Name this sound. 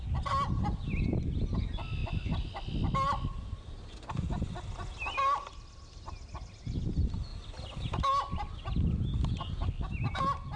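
chicken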